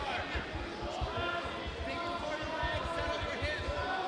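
Spectators and cornermen shouting and calling out around a cage fight, several voices overlapping, with frequent irregular low thuds underneath.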